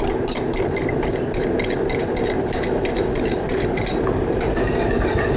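A utensil stirring milk in an aluminium saucepan, clicking against the pot about three to four times a second, over a steady low hum.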